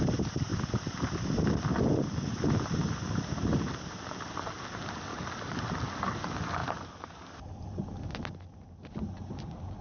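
Car driving along a rough dirt track, its tyres crunching and rumbling over gravel and stones. The noise eases about seven seconds in.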